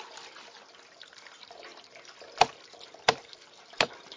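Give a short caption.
Water trickling and splashing.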